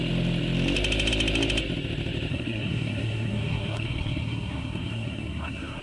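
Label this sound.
motorcycle engine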